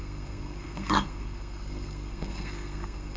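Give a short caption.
Red silicone spatula scraping and tapping against a stone mortar as chutney is scraped out: scattered soft scrapes and clicks with a few sharper knocks.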